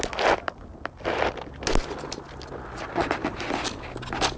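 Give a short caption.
Close rustling and crunching on a phone's microphone as it is handled near the grass.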